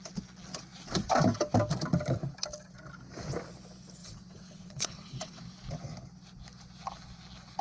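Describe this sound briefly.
A hooked fish splashing at the surface beside a small boat as it is landed.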